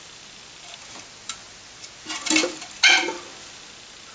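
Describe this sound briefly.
A few scattered plastic clicks and knocks from a toilet flush-valve cap and its red ring seal being turned over in the hands.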